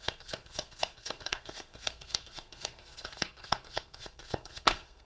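A tarot deck being shuffled by hand: a quick run of card flicks, about four or five a second, ending in one sharper snap about five seconds in.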